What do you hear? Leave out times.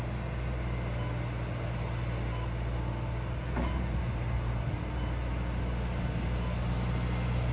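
Liebherr R916 crawler excavator's diesel engine running steadily under load as it digs and swings, with small changes in level as the work goes. A few sharp knocks come through.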